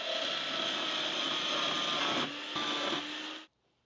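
Vertical bandsaw cutting through a thin metal rod: a steady, gritty cutting noise that dips briefly about halfway through and stops suddenly shortly before the end.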